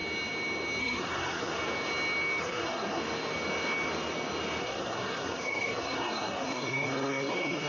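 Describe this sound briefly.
Sukhoi Su-30MKM's twin AL-31FP turbofans running on the ground.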